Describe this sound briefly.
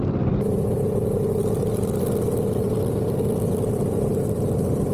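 Race boat engines running hard at speed, heard from on board. The engine note holds steady but dips and climbs in pitch a couple of times.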